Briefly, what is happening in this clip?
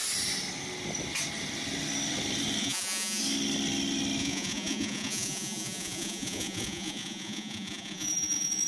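Electric multiple unit local train passing close by: its wheels rumble and clack irregularly over the rail joints, with a steady hum from the coaches underneath.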